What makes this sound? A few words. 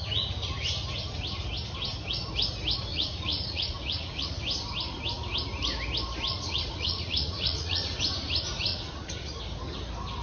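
chirping wildlife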